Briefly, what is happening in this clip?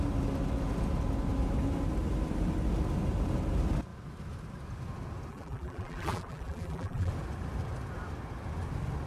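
Road and engine noise inside a moving car, a steady low drone with a faint hum.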